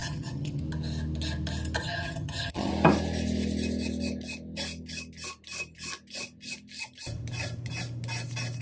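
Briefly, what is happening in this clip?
Hand-held razor-blade scraper rasping in quick repeated strokes, with short pauses between runs, as it scrapes old finish off a worn wooden plane body.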